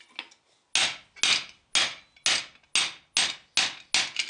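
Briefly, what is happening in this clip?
Blacksmith's hand hammer striking a glowing hot steel bar on an anvil while forging a coat hook.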